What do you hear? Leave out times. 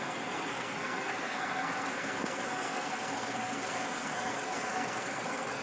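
Steady mechanical hum and whir of 35mm film projection equipment running, with film platters turning and projectors running interlocked on one print.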